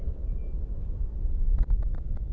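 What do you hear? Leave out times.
A Nissan Frontier pickup driving away on a gravel road.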